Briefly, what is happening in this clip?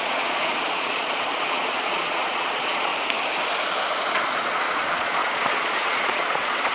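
The Kananaskis River running shallow over rocks and boulders: a steady rushing of water. Scattered sharp ticks come irregularly throughout.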